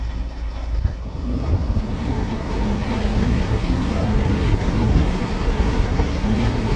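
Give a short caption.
Boat's outboard motor running steadily under way, with a constant rumbling drone, under rushing wind and water noise.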